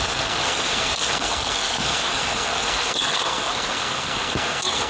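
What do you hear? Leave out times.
Shredded cabbage frying in a steel wok over a wood fire: a steady sizzle with scattered clicks.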